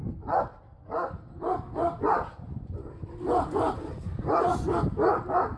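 Large livestock-guardian dogs, Caucasian and Central Asian Shepherds, barking over and over in quick runs of short barks.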